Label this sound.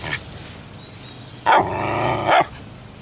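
dog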